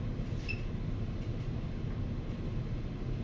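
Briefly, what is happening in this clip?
Room tone: a steady low rumble.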